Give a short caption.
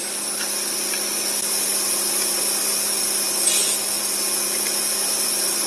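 Table saw running with a steady whine from its spinning circular blade while wooden strips are ripped along the fence, the cutting noise swelling as each piece feeds through.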